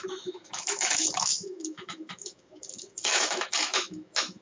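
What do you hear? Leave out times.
Irregular clicks, taps and scraping rustles of makeup items being handled on a table.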